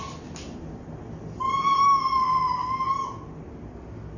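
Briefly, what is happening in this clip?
Chinese Crested dog whining.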